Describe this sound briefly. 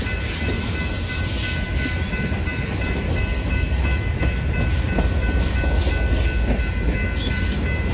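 Union Pacific freight train's covered hopper cars rolling past close by: a loud, steady rumble of steel wheels on rail, with a thin steady high whine over it.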